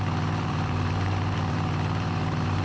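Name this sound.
boat engine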